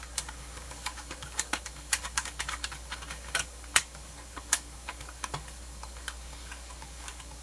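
Small, irregular plastic clicks and ticks from handling a portable cassette radio, a thumb working the tuning wheel on its side, over a steady low hum.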